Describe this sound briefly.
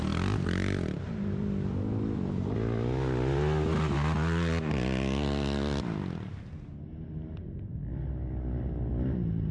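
Racing quad ATV engines revving hard as the quads pass on a dirt track. The pitch climbs and falls again and again with throttle and gear changes, loud throughout, and the engine note breaks off and changes abruptly a couple of times.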